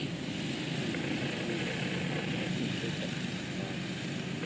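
A steady low rumble of background noise with a steady higher hiss over it, like a distant engine; a brief falling tone comes right at the start.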